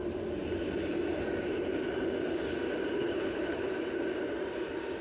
Soundscapes > Urban
Audio of tram passing by. Location is Tampere, Hervanta. Recorded in winter 2025. No snow, wet roads, not windy. Recorded with iPhone 13 mini, using in-built voice memo app.
tampere, tram, vehicle